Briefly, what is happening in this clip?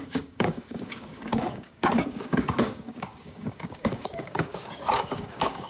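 A dog's nails clicking and paws tapping on a hard floor as it moves about, in quick irregular taps with a few heavier knocks.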